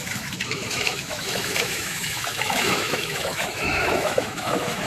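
Muddy floodwater trickling and splashing.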